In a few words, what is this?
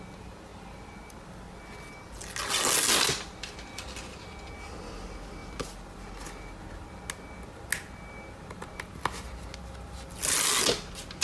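paper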